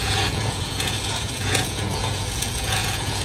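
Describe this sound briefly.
Stick (arc) welding: the electrode's arc crackles and sizzles over a steady electrical hum.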